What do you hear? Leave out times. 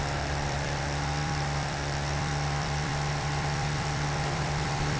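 Great Planes Slow Poke RC model airplane's engine running steadily in flight, heard from a camera mounted on the plane.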